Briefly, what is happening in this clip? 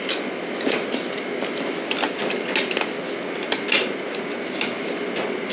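Light clicks and rubbing from a toddler's hands on a plastic toy cash register and toy pieces. Scattered sharp clicks come at irregular moments.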